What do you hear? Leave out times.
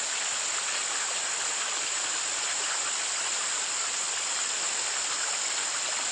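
Steady running water of a small trout stream, with a constant high-pitched whine over it.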